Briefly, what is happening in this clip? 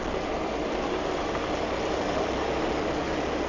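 Scania K310 city bus with a Viale body driving along a city street, heard from inside the passenger cabin.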